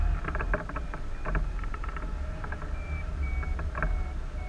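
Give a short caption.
Airflow buffeting a camera mounted on a hang glider's wing in flight: a steady low rumble with crackling gusts. A faint high beeping from the variometer comes and goes over it, which in thermaling flight signals the glider climbing in lift.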